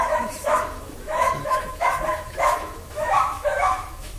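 A dog barking over and over, about seven barks at an even pace.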